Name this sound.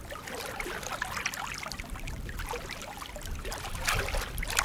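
waves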